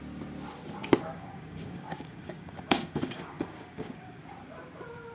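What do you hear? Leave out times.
Scissors slitting the tape along the top edge of a cardboard box, with a run of sharp clicks and the cardboard being handled.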